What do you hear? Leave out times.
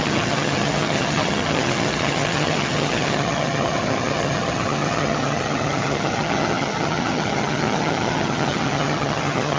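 Stream water rushing steadily, a dense even splashing.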